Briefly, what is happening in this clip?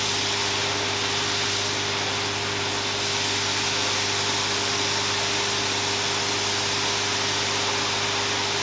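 Pressure-washer wand spraying water into a rug's pile: a steady hiss of spray over an even machine hum.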